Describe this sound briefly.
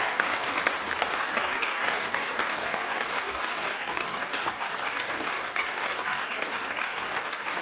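Crowd applauding.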